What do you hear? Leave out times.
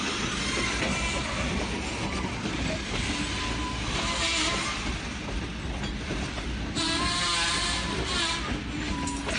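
Freight train cars rolling past: a steady rumble and rattle of wheels on rail, with several wavering high squeals from the wheels.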